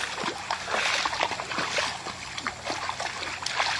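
Labrador–coonhound mix wading through a shallow creek, its legs churning the water into many small, irregular splashes over the steady rush of the stream.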